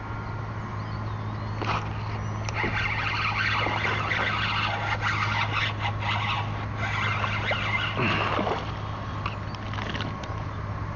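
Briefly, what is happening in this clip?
A small largemouth bass is reeled in and landed on a kayak: splashing and scraping handling noise, over a steady low hum.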